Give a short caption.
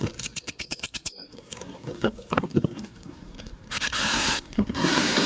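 Knocks and scrapes of a cold chisel working on a steel axe head, picking out the remains of the old wooden handle.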